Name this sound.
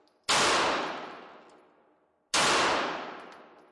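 pistol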